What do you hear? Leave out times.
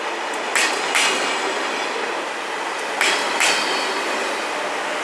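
A TGV Réseau trainset rolling slowly past.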